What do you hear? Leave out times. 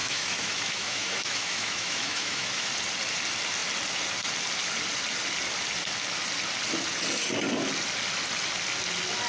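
Hot oil sizzling steadily around deep-frying yam fritters, with scattered small pops and crackles.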